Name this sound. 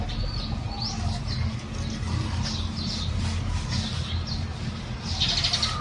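rooster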